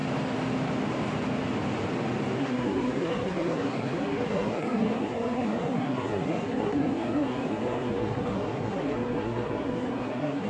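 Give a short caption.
MTR M-Train electric multiple unit running, with a continuous rumble of wheels and motors.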